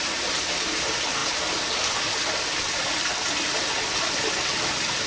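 Steady hiss of running or falling water, even and unbroken throughout.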